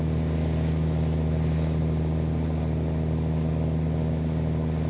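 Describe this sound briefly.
Boat engine running steadily under way: a deep, even drone with a fast regular throb, over the rush of water.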